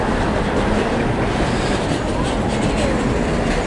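Steady rumble of busy city street traffic, with cars and a box truck passing.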